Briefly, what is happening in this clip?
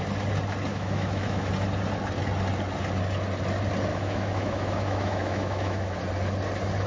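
Kubota DC-60 combine harvester's diesel engine running steadily under load while it cuts and threshes rice, with the clatter of its threshing machinery.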